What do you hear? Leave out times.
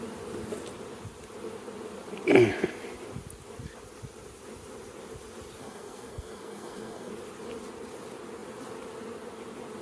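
Steady hum of a large mass of honey bees from an opened hive, with frames covered in bees lifted out.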